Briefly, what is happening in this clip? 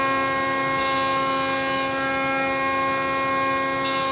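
Cast-iron Shimohira HD2 jointer running at full speed: a steady high whine from its motor and spinning cutterhead, with about eight short hissing bursts spread through.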